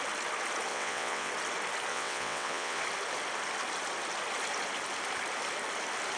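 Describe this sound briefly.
Shallow winter stream running over rocks beneath ice-edged ledges: a steady rushing, babbling flow of water.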